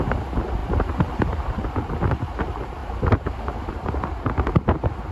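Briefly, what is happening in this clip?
Wind buffeting the microphone in uneven gusts, a loud low rumble.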